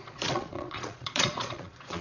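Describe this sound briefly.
Hands kneading, pressing and poking large mounds of soft mochi slime made from glue and activator, giving irregular sticky squishes and clicks.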